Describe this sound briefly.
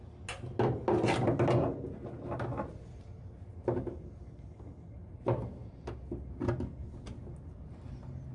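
Hands handling wires, crimp terminals and a crimping tool: scattered rustles, clicks and small knocks.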